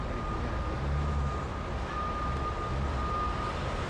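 Boeing 777's twin jet engines at takeoff thrust as the airliner climbs away just after lift-off: a loud, steady rumble with a high, even whine running over it.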